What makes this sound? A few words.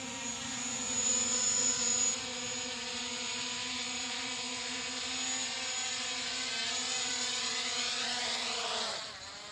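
drone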